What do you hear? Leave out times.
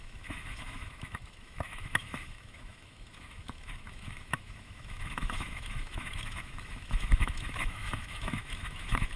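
Mountain bike descending a dirt forest trail: tyres rolling over earth and roots.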